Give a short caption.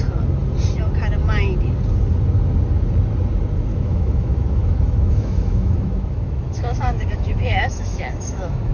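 Steady low rumble of a car's tyre and engine noise heard from inside the cabin while it is driven along a winding mountain road.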